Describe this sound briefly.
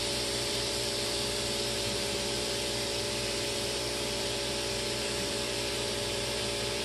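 Spray gun hissing steadily as lacquer is sprayed onto kitchen cabinets, over the steady drone of the sprayer's motor.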